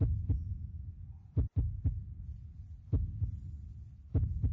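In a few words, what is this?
background music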